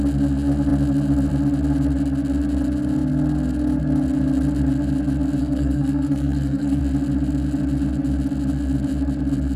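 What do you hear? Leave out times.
Tarot 680 Pro hexacopter's six motors and propellers whirring steadily in flight, heard from its onboard camera, the pitch shifting up and down a few times as the throttle changes.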